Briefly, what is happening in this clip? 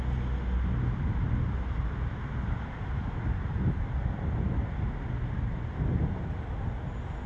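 Steady vehicle and road-traffic noise with a low rumble that swells and eases, and no single distinct event standing out.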